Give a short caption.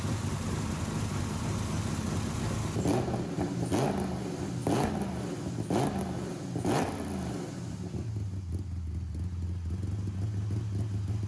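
Custom cammed 6.8-litre 40-valve Ford V10 running steadily at about 1,100 rpm on its first start.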